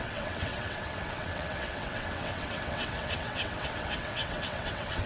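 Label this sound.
marker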